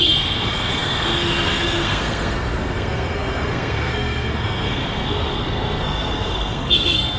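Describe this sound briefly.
Road traffic heard while riding: a steady low rumble of engines and road, with several vehicle horns honking on and off.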